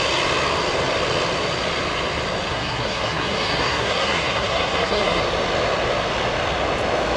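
Airbus A380-841's four Rolls-Royce Trent 900 turbofans climbing out after takeoff: a steady, even jet engine noise.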